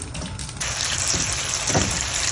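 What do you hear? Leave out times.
Strips of red bell pepper sizzling in hot grapeseed oil in a frying pan.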